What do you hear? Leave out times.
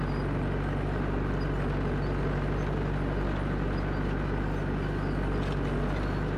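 Allis-Chalmers WD45 tractor engine running steadily under load while pulling a grain drill.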